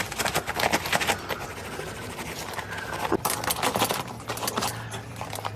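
Cloth scrubbing over a fabric gym bag to rub off dust and paint spots: short, irregular rubbing and scraping strokes, busiest at the start, with a few stronger scrapes about three seconds in and again near the end.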